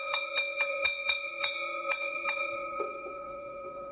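A metal bell struck rapidly, about four strikes a second, its ringing dying away after about three seconds in.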